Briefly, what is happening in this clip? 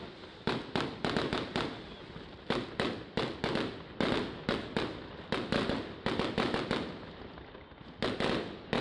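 Aerial fireworks bursting overhead.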